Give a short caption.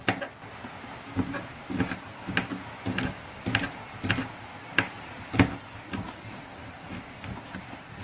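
Kitchen knife chopping chilies and garlic on a plastic cutting board.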